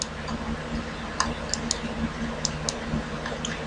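About ten faint, irregularly spaced clicks of a computer mouse as the view is zoomed in, over a steady low background hum.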